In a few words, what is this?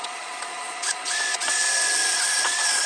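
power drill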